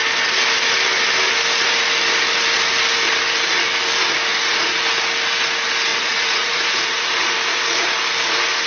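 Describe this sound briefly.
Electric angle grinder with a sanding disc running against a wooden knife handle, sanding the wood down to shape: a steady motor whine under a harsh grinding rasp.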